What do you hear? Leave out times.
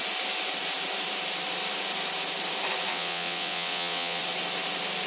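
CNC vertical machining center running: a loud, steady hiss with a faint hum of several steady tones beneath it.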